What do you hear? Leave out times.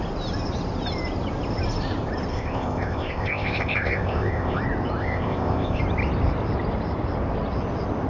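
Outdoor ambience of birds chirping in short repeated calls, with a steady high-pitched insect trill and a constant background hiss.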